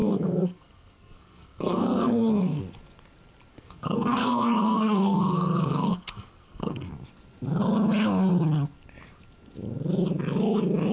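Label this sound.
dog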